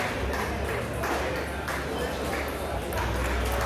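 Table tennis ball clicking against table and bat, a handful of sharp taps under a second apart, over the chatter of a busy playing hall.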